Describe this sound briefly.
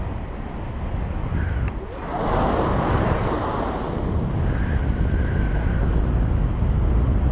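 Airflow from a tandem paraglider flight buffeting the camera's microphone: a steady low rumble.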